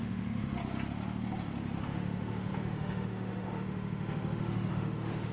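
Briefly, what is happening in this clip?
Kubota compact tractor's diesel engine running steadily.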